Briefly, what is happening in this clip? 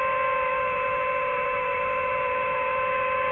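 DJI FPV drone's motors and propellers whining in flight, heard from on board.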